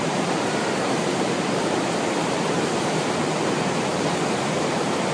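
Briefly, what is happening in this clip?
Steady rush of whitewater from a river standing wave breaking in place, an even, unbroken roar of churning water that holds the same level throughout.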